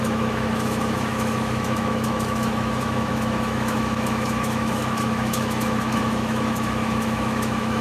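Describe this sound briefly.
PP/PE film agglomerator running: a loud, steady machine hum at a constant pitch, with a few faint ticks scattered through it.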